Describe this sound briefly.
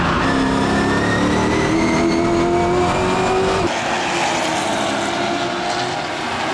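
Race truck engine at racing speed on the oval.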